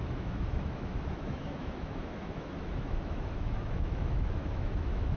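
Steady rushing outdoor noise with a low rumble, like wind on the microphone or running water.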